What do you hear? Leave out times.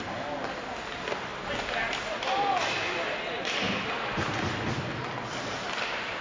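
Sounds of an ice hockey game: sharp knocks of sticks, puck and bodies against the boards, with shouts from players and spectators.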